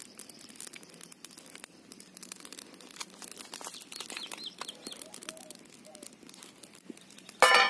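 Wood fire crackling and popping under an empty iron kadai, with a bird chirping briefly in the middle. About seven and a half seconds in, a bar of soap dropped into the hot pan lands with a short, loud clank that rings for a moment.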